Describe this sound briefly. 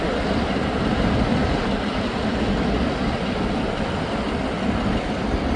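Large four-wheel-drive farm tractor's diesel engine running steadily as the tractor drives through a flooded field, pulling a cage-wheel implement through the water.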